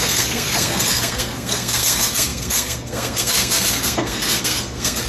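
Aluminum foil crinkling in short, irregular rustles as it is pressed and crimped over the rim of a disposable aluminum baking pan, over a low steady hum.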